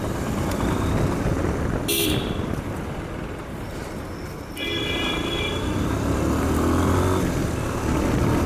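Bajaj Pulsar 150 motorcycle running along in traffic, its engine a steady low hum that grows louder in the second half. A vehicle horn gives a short toot about two seconds in and a longer beep about four and a half seconds in.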